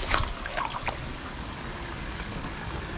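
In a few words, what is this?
stream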